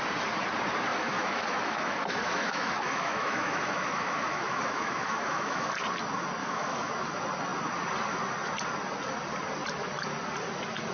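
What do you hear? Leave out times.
Steady high-pitched insect drone, like a cricket, with a few sharp clicks.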